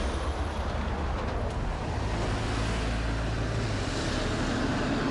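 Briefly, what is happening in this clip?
Road traffic with heavy diesel trucks and cars passing: a steady low engine drone over tyre noise.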